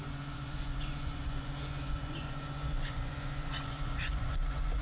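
A steady mechanical hum, like a motor or engine running, with a few short high chirps over it.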